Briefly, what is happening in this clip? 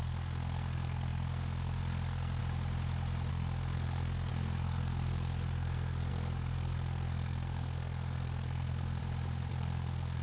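Cessna 172 Skyhawk's piston engine and propeller running at taxi power, heard up close from outside the airframe.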